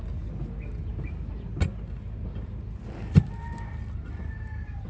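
A long digging bar stabbed down into the earth to dig out purple yam (ube) tubers: three sharp thuds about a second and a half apart, the last the loudest.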